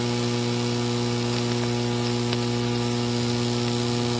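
Steady electrical mains hum with a stack of overtones, in the sound of an old broadcast videotape transfer.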